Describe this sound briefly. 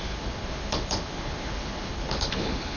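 Computer mouse clicking.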